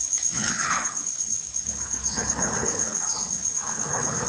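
Hands crushing and crumbling reformed gym chalk balls into loose chalk powder, in three gritty, powdery squeezes. A steady high-pitched whine runs underneath.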